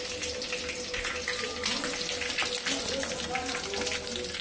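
Chicken deep-frying in hot oil in a kadai: steady sizzling and crackling, with a faint steady hum underneath and a sharper click about two seconds in.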